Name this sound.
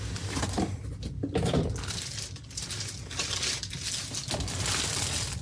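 plastic bag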